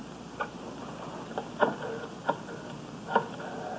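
Scattered sharp clicks and knocks, about five in all, as a desk telephone's handset is taken up from its cradle and handled. Two are followed by a short faint ring.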